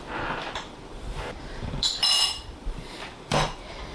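Roasted spices and grated coconut poured from a bowl into a glass blender jar, rattling and scraping in. A ringing clink of glass follows near the middle, then a single sharp knock about three seconds in as the lid is pressed onto the jar; the blender motor is not running.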